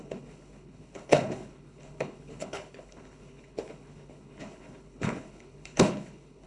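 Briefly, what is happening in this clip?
Fingers picking, prying and tapping at the cardboard door of an advent calendar.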